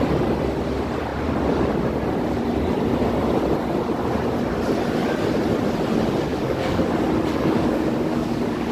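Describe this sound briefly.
Loud, steady din of factory-floor machinery in an auto parts plant, with a low hum running through it and a few faint knocks.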